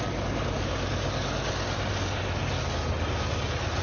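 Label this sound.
diesel locomotive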